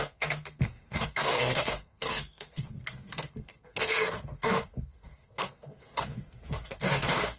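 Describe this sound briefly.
Brown packing tape being torn off the roll in repeated loud rips and pressed and rubbed down onto a cardboard box, with short pauses between strips.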